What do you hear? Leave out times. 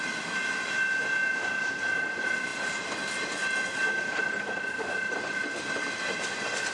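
Double-stack intermodal freight cars of a Canadian Pacific train rolling steadily past at close range, with a steady high ringing tone held over the train noise throughout.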